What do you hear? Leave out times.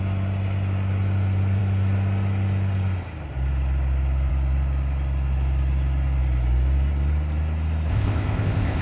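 JCB Fastrac 3230 tractor engine running under load as it pulls a rear-mounted rotary tiller through the soil.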